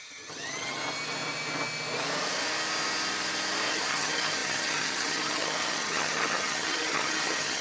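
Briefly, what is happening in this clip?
Cordless drill spinning a small wire wheel against a painted plastic auto body part, grinding the paint down to bare plastic.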